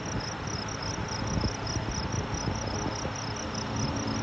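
Crickets chirping steadily in the field in a fast pulsing rhythm, about five pulses a second. Underneath is the low drone of the Sonex light aircraft's engine at takeoff power on its takeoff roll, growing louder near the end as it approaches.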